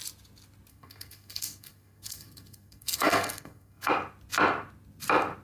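Kitchen knife chopping garlic cloves on a wooden cutting board: faint light taps at first, then four sharp knife strikes on the board in the second half, roughly half a second to a second apart.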